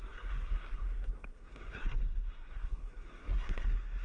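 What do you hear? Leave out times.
Wind buffeting a helmet-mounted camera's microphone as a mountain bike rides fast down a dirt trail, a heavy gusting rumble that rises and falls. A few sharp knocks come through now and then.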